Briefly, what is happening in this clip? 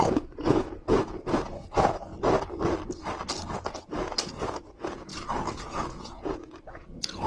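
Someone biting into and chewing hard frozen ice cubes, moulded green ice shaped like honeycomb and bees. It comes as rapid, irregular crunches and cracks in bouts, with short lulls between bites.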